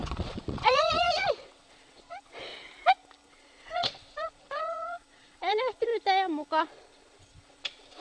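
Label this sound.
scooter ride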